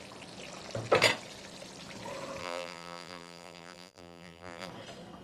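Thick green mutton gravy bubbling faintly in a pot as a ladle stirs it, with one brief clatter about a second in.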